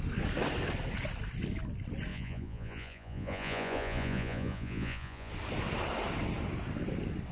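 Sea waves washing in, swelling and fading every couple of seconds, with wind rumbling on the microphone.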